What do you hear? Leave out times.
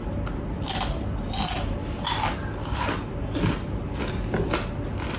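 A person chewing crunchy fried food close to the microphone.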